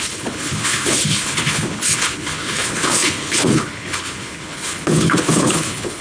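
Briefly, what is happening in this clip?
A laptop and its packaging being handled during unboxing: a run of clicks, knocks and rustles.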